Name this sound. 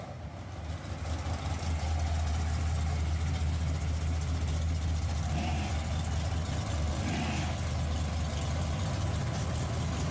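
car engine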